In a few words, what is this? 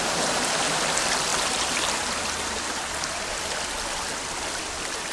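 stream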